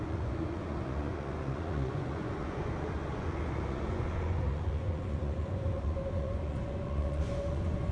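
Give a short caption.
Inside an IAH Skyway people-mover car (Bombardier CX-100, rubber-tyred) running along its guideway: a steady rumble with a motor whine that slowly rises in pitch as the car picks up speed after leaving the station.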